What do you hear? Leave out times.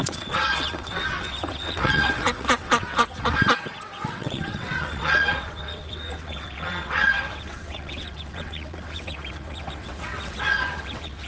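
Domestic ducks calling over and over in short, honking calls.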